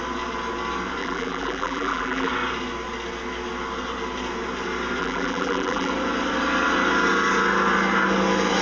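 A steady mechanical hum, like a motor running, with a rushing noise that grows louder in the second half.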